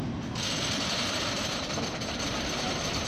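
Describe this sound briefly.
Thunderhead, a GCI wooden roller coaster, with its train running along the track: a steady rumble and clatter of wheels on the wooden structure.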